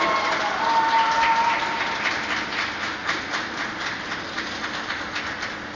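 Scattered clapping from a small crowd of spectators, many irregular claps that thin out and fade.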